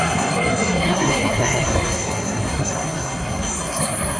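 DART light rail train rolling past along the platform: a steady rumble and hiss of wheels on rail, slowly getting quieter, with faint high whines above it.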